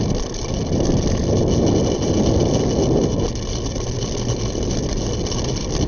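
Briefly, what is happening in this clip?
A vehicle engine running steadily as it travels over a rough dirt track, a continuous low rumble.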